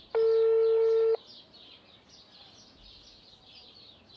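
Telephone ringback tone heard through the phone's speaker: one steady beep about a second long, the signal that the call is ringing on the other end.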